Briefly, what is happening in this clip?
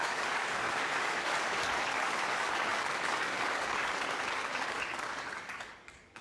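Snooker audience applauding a shot.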